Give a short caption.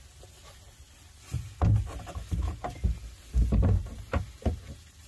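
Irregular knocks and thumps.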